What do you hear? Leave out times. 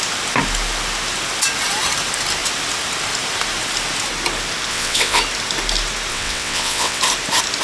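Steady rain falling, with scattered light clicks and knocks of camp cookware and a fuel bottle being handled.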